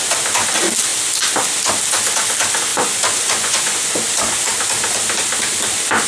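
Chef's knife chopping spring onion greens on a plastic cutting board: quick, even chops at about three or four a second, fewer toward the end. Under it, the steady sizzle of carrots frying in oil in a pan.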